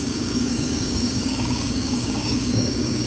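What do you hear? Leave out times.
NSK handheld belt grinder running steadily with a high whine, its 320-grit belt smoothing the fillets of a 17-4 PH stainless steel part.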